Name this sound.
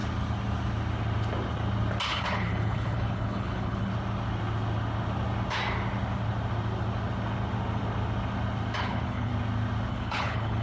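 barbell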